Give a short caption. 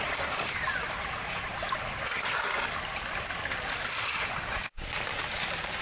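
Water trickling and splashing, with a few short louder splashes.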